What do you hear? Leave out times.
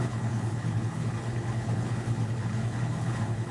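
Fume hood exhaust fan running with a steady hum.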